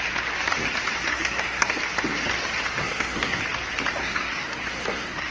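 Audience applauding, a steady patter of many hands clapping that eases off near the end.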